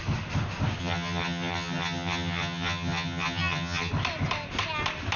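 Small hammer driving nails into a child's wooden craft-box kit, rapid steady blows about four a second. From about three and a half seconds in, each blow rings with a short metallic tone.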